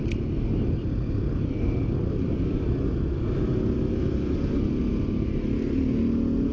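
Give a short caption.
Dirt bike engine running under way, its pitch rising and falling repeatedly as the throttle opens and closes and the gears change, heard close from a helmet-mounted camera.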